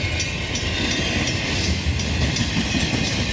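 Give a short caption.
Canadian Pacific double-stack container freight train passing at speed over a level crossing, its cars' wheels running steadily on the rails.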